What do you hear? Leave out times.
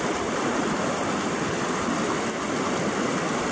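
Fast mountain river rushing over rocks, a steady roar of white water.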